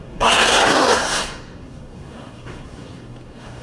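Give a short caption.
A person blowing her nose hard into a paper napkin.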